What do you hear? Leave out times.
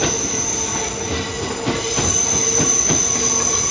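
Electric trains, a Kyoto Municipal Subway 10 series set and a Kintetsu train, passing at close range. For most of the passage there is a steady high wheel squeal.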